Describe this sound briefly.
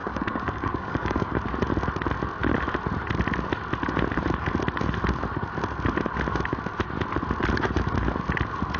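Steady wind and road noise picked up by a camera riding on a road bicycle in motion, with constant rattling clatter.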